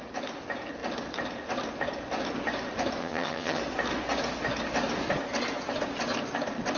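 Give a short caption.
Electric sewing machine stitching through sheets of printed paper: a steady, rapid ticking of the needle over the hum of the machine.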